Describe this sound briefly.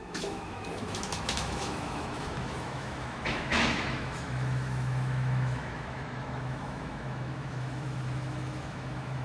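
Elevator sliding doors opening after the door-open button is pressed: a low steady hum from the door operator with clicks and rattles from the door hangers and gear.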